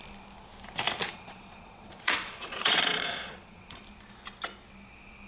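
Metal clicks and a brief rattle from a Schwinn mountain bike as it is brought to a stop and stood on its kickstand. A few quick clicks come about half a second in, then a sharp click, then a louder clack near the middle that fades in a short rattle.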